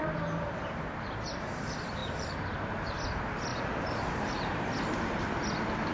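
Class 73 electro-diesel locomotive approaching slowly on its diesel engine, a steady low rumble, as the exhaust smoke shows. Birds sing over it throughout, in many short falling chirps.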